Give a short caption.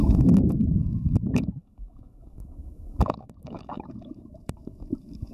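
Muffled underwater rumble and gurgling of water moving around a submerged camera.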